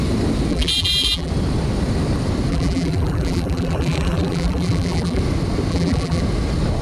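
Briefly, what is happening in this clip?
Wind rushing over the microphone and engine noise from a moving motorcycle or scooter on the road.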